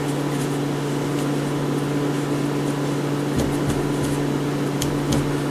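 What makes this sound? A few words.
gun cleaning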